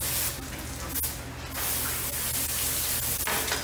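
Water spraying from a hose nozzle onto a red drum fillet to rinse it, hissing in uneven bursts with the longest spray through the middle.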